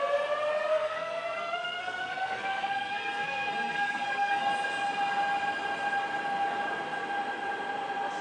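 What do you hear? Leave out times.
Flytoget airport express electric train pulling away.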